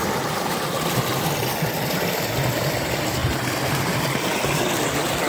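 Shallow stream running over a rocky riverbed, a steady rush of water through a small riffle.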